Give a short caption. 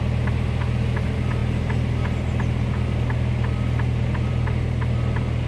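Mercedes-Benz Antos 1833's 10.7-litre six-cylinder diesel running steadily at low speed, heard from inside the cab as the truck creeps forward.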